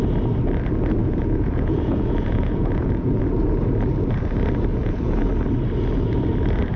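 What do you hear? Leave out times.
Wind rushing over the microphone of a camera riding in a bicycle race: a loud, steady low rush.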